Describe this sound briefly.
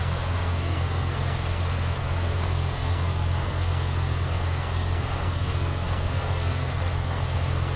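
Steady low drone of a boat's engine, heard from on board, over an even wash of water noise.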